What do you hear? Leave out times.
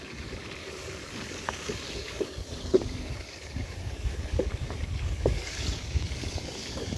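Fish frying in hot oil in a pan over a wood fire: a steady sizzle with scattered small pops and crackles.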